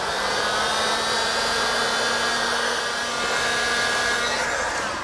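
Handheld electric heat gun blowing steadily, a fan-motor hum with a rush of hot air, as it shrinks a low-temperature solder heat-shrink connector over a twisted wire splice. It fades out near the end.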